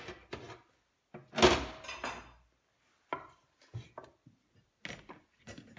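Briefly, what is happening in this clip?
Kitchen handling sounds as a stainless steel dish is set on a wooden chopping board and aubergine slices are laid into it.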